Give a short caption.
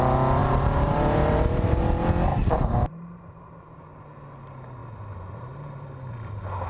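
Škoda 100L rally car's 1.3-litre Škoda Felicia four-cylinder engine on motorcycle carburettors, heard close up from the bonnet, revving hard and dropping again and again as it is driven flat out.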